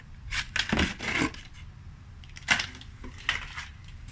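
Plastic-wrapped packages handled over an open cardboard box: rustling and light knocks in several short bursts.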